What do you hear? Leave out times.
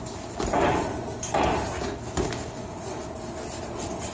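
Boxing gloves landing punches in sparring: a handful of padded smacks.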